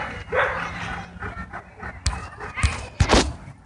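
A dog's brief high cries in the first second, then several sharp knocks and rustles right at the microphone, the loudest about three seconds in.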